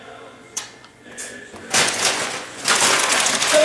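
Gift wrapping paper being torn and crumpled: a loud, crackly rustling that starts about halfway through.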